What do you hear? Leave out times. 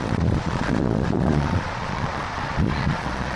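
Wind buffeting the camera microphone in gusts, a heavy low rumble, with scattered distant voices.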